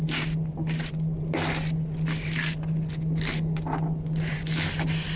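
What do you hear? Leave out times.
Hand potato masher working through mashed boiled potatoes and chickpeas in a steel bowl: about a dozen irregular squishing, scraping strokes. A steady low hum runs underneath.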